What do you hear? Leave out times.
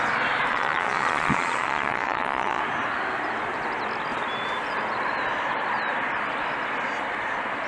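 AgustaWestland AW149 twin-turbine helicopter running on the ground with its rotor turning.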